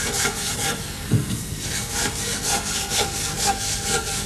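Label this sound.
handsaw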